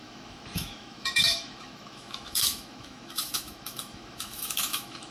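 A run of sharp clicks and crackles as a crab claw is picked apart with a small metal fork and bitten into, with one louder, briefly ringing clink of metal on glass about one and a half seconds in.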